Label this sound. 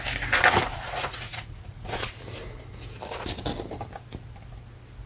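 book pages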